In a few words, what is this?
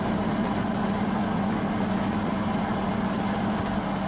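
machine hum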